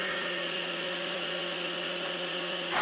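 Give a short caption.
An electric woodworking saw starts up and runs with a steady hum.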